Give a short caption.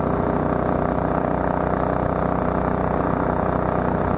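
Triumph Thunderbird's parallel-twin engine heard from the rider's seat at road speed.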